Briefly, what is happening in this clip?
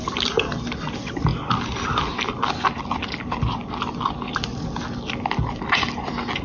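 Chewing and biting into a slice of toasted bread, with irregular soft crunches and mouth clicks.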